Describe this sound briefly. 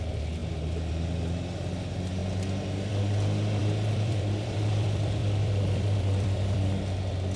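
Quaddragon off-road car's engine running as it drives along a rough track, heard from on board, its note shifting up and down with the throttle over a steady rumble from the car and track.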